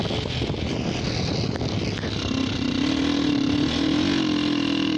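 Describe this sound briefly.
Yamasaki Sky 72 cc motorcycle's small single-cylinder engine running under way, its note climbing slowly and dropping back a few times as the ride goes on, with wind noise.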